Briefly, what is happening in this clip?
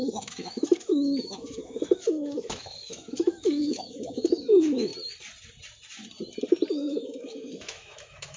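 Domestic pigeons cooing, call after call in several runs.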